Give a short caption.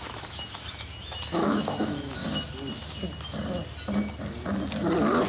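Sheepadoodle puppies play-fighting, giving short growls and yips in bursts.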